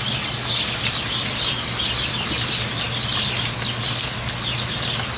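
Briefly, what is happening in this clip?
Many small birds chirping together in a dense, continuous chorus, with scattered faint ticks over a steady low hum.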